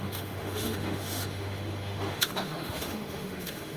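Close-up eating sounds: soft chewing and fingers squishing rice and stew together on a wooden plate, with one sharp click a little past halfway. A faint low hum underneath stops at about the same moment.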